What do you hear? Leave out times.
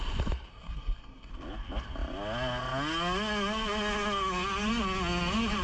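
Motocross bike engine under throttle: the revs rise.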